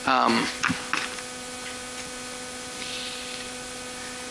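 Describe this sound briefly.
Steady electrical mains hum over low room tone.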